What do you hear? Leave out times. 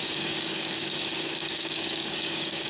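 Welding equipment humming steadily.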